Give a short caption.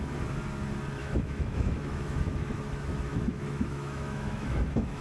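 Motorboat under way, its engine running steadily under heavy wind buffeting on the microphone.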